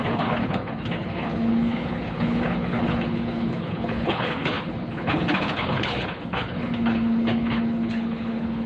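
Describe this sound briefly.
Hydraulic excavator running, heard from inside the cab: a steady engine drone with a pitched hum that comes and goes as the boom and bucket are worked.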